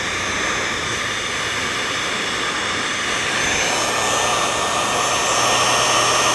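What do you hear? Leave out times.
Electric heat gun blowing hot air onto PET bottle strips to shrink them tight, a steady fan-driven rush of air.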